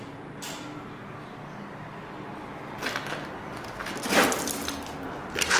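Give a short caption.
Footsteps and scuffs on the bell-chamber floor: a few short knocks.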